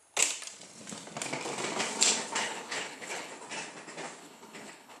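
A wooden mousetrap car let go: a sharp snap as it starts, then its plywood wheels on flower-cane axles clatter across a wooden floor in a rapid run of clicks, fading as it rolls away.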